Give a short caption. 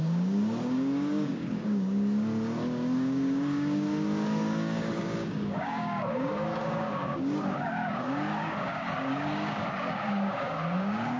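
BMW E36 M3's inline-six engine revving up and dropping back again and again as the car is drifted, with a few longer held pulls, and tyres squealing under it. Heard from inside the car's cabin.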